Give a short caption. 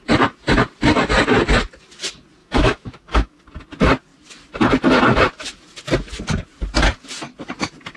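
Japanese pull saw cutting into a wooden rail, in runs of quick sawing strokes with short pauses between, and a few sharp clicks.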